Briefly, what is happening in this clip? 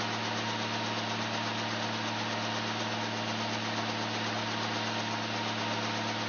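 Bell 47J2-A helicopter's six-cylinder Lycoming piston engine idling steadily on the ground with the main rotor turning slowly.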